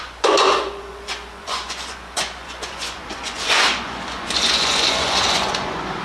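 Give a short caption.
Steel clanking and knocking as a magnetic holder is set against sheet steel and moved around on a welding bench.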